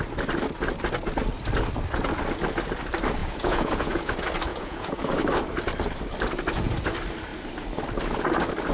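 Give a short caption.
Mountain bike rolling down a rocky dirt trail: tyres rumbling over dirt and rock, with a constant clatter of rattles and knocks from the bike over the bumps.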